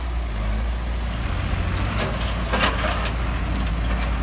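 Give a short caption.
Diesel engines of a small crawler bulldozer and a dump truck running steadily under load, with a few sharp knocks as the dozer works loose soil and rock.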